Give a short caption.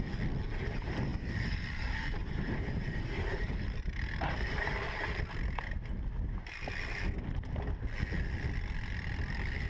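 Wind buffeting an action camera's microphone over the rumble of mountain bike tyres rolling on a dirt trail, with occasional knocks and rattles from the bike over bumps.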